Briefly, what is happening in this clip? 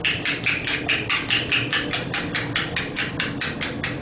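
A metal spoon beating yogurt in a small bowl.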